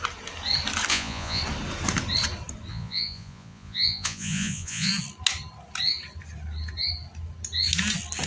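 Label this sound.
bird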